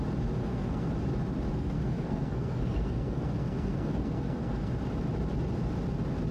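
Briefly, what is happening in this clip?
Steady road noise of a car driving at highway speed, heard from inside the cabin: tyre and wind rumble with a low engine drone.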